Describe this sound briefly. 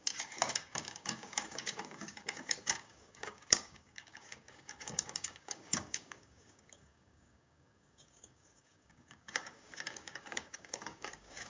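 Hard plastic charger casing and parts being handled and fitted together: irregular clicks, knocks and scrapes.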